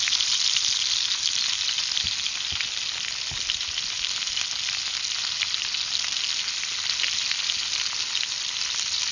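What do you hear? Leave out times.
Conecuh smoked sausage links frying in a cast iron skillet: a steady sizzle with many small crackling pops.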